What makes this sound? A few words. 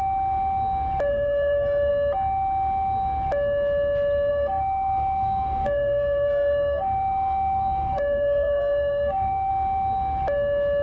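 siren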